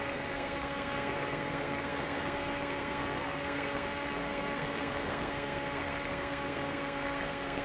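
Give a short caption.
Electric motor and propeller of an FPV model aircraft, heard from its onboard camera.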